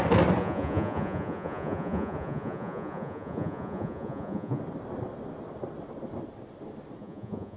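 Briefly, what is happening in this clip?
Thunder.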